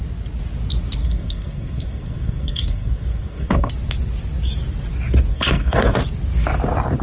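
Small metal parts of a vintage flat petrol lighter clicking and scraping as they are worked apart by hand with a small screwdriver: faint ticks at first, then a cluster of louder clicks between about four and six seconds in.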